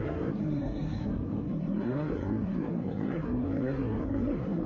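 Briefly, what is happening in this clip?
Off-road race vehicle's engine running hard at speed over a dirt track, its pitch rising and falling again and again as the throttle is worked, with wind and road noise.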